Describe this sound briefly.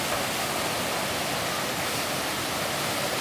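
Steady rushing of fast tidal rapids: seawater pouring through standing waves and whitewater on a strong flood tide.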